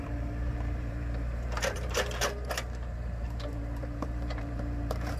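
Mini excavator's engine running steadily under load while its bucket digs at an acacia stump, with sharp cracking of roots and soil about one and a half seconds in and again near the end. A steady whine comes in twice as the machine strains.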